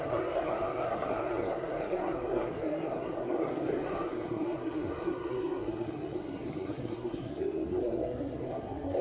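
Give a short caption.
Steady running noise inside a Downtown Line metro car, a rumble with a motor hum, heard from the cabin. It eases off over the last part as the train slows for a station.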